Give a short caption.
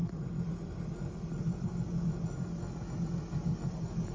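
Boat engine idling at low speed, a steady low rumble with a fast flutter.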